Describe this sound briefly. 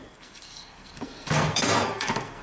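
Metal clunks and knocks as a Motobecane AV7 moped engine is handled, taken out of a bench vise and set down on a metal-topped workbench, some hits ringing briefly.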